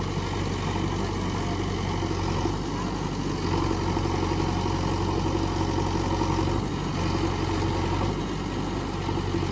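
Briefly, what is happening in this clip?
JCB 3DX Xtra backhoe loader's four-cylinder diesel engine running steadily under load as the machine struggles through deep mud.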